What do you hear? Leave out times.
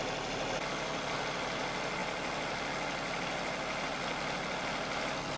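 Engine of a Wood-Mizer portable band sawmill running steadily.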